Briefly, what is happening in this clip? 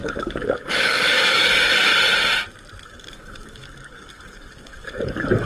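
Scuba diver breathing through a regulator: a short, loud hiss from the demand valve on each inhale, a pause.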